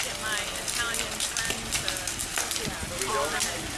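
A burning wood-sided house: crackling and popping over a steady rush of flame, with one sharper pop about two and a half seconds in.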